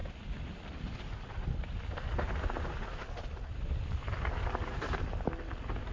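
Mountain bike riding down a dirt singletrack: wind buffeting the camera's microphone with a low rumble, tyres rolling over dirt and stones, and the bike rattling and knocking over bumps. From about halfway the tyre noise grows louder and rougher as the bike crosses onto loose gravel.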